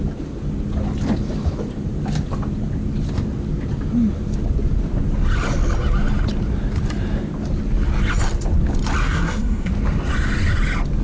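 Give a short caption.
Wind rumbling on the microphone aboard a small boat, with a faint steady hum.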